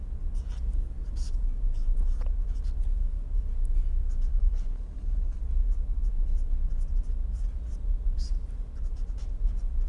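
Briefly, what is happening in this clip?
Felt-tip marker writing on paper: short, faint strokes coming and going, over a steady low hum.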